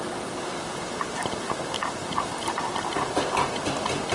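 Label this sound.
footsteps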